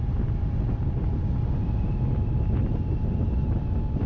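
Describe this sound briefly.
Wind buffeting the microphone of a camera mounted on a moving motorcycle, a loud steady rumble.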